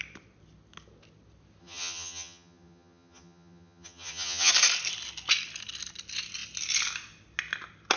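Pearl plastic beads rattling and clattering in a small plastic compartment case as they are shaken and tipped out onto the slime. There are sharp plastic clicks near the start and again near the end.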